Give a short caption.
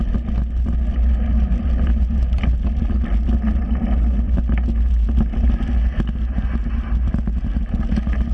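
Mountain bike ridden fast on a dirt singletrack, heard through a camera mounted on the bike: a steady low rumble of wind and tyres, broken by frequent small rattles and knocks as the bike goes over bumps.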